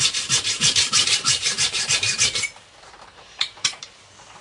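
Hacksaw cutting through a metal mounting bolt, with quick, even rasping strokes that stop suddenly about two seconds in. It is cutting off the bolt's excess length. Two light clicks follow near the end.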